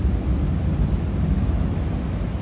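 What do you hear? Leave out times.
Heavy rain falling steadily onto pavement and a wide puddle of standing water, with a low continuous rumble underneath.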